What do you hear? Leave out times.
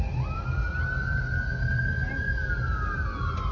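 Emergency boat's wailing siren.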